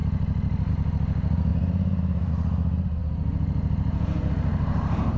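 Yamaha R7's 689 cc parallel-twin running through a Yoshimura AT2 full exhaust system while riding, a loud, steady, pulsing exhaust note. The pitch rises about one and a half seconds in, drops back near the middle, then rises and eases off again with the throttle.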